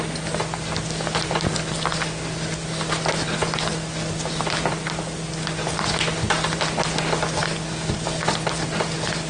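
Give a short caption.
A plastic two-part burst pouch is drawn back and forth over a newspaper-covered table edge, mixing the polyurethane inside. It gives soft, irregular crinkles and scrapes over a steady low hum.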